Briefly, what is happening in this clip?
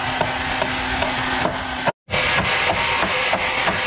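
Irregular knocking and clatter of wood being struck over a steady background noise of sawmill work.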